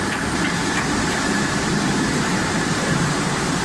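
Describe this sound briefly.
Machinery of an automatic French fries production line running steadily, with a constant high-pitched whine over the din.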